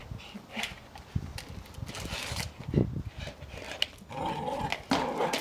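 A black plastic flower pot scraping, knocking and clattering on concrete as a border terrier puppy in a plastic cone collar grabs and drags it, with a sharp knock about 3 s in. Dog growling runs through the tussle, strongest near the end.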